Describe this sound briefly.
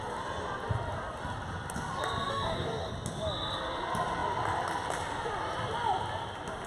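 Echoing gym ambience during a volleyball match.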